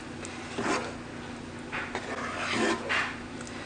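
Spoon stirring thick chili in a cooking pot: three wet stirring strokes about a second apart, with a light click near the start.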